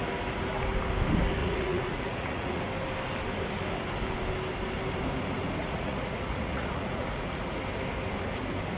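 Steady outdoor noise of wind on the phone's microphone, with a faint steady hum underneath. It swells slightly about a second in.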